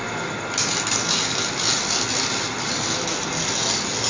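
A sheet of thin pink craft paper being torn by hand, a dry ripping rustle that starts about a second in and lasts nearly three seconds.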